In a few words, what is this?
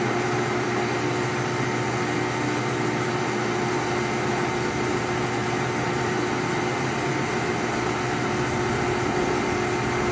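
lathe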